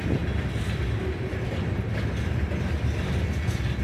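Freight train cars, covered hoppers and a wrapped-lumber car, rolling past: a steady low rumble of wheels on rail, with a few short clicks, one about halfway through and one near the end.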